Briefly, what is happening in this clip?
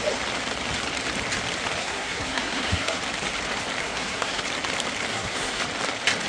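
Steady light rain hissing, with a few faint taps and the rustle of a felt floor mat being pulled flat and smoothed.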